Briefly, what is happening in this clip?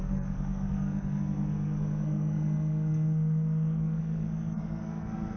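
In-car sound of a BMW E36 323i race car's straight-six engine pulling hard under full throttle, its revs climbing steadily.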